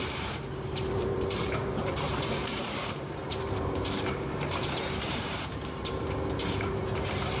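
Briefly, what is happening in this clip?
Rotary premade-pouch packing machine running.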